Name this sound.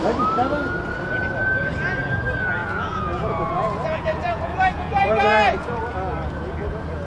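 siren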